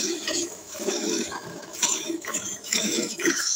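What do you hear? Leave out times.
Hand-milking: thin jets of milk squirted from the teats into a steel bucket of frothy milk, in quick repeated squirts as the hands squeeze in turn.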